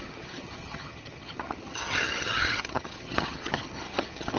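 Hockey sticks clacking against a puck and the ice: a scattering of short, sharp knocks, with a brief scraping rush about two seconds in, over a steady hiss.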